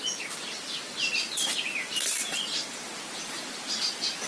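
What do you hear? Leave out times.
Small birds chirping in quick, short repeated notes.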